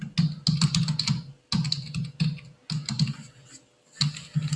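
Typing on a computer keyboard: keystrokes in several quick runs separated by short pauses.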